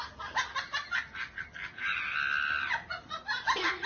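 A woman laughing and giggling in short bursts, with one long high-pitched squeal about two seconds in.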